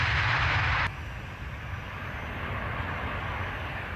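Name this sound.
jet engine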